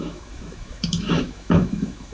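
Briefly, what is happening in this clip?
A few quiet computer mouse clicks, irregularly spaced.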